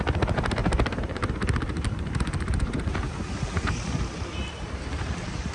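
Motor vehicle travelling along a road: engine running with a rapid, even pulsing over heavy wind rumble on the microphone. The pulsing is strongest in the first three seconds, then eases.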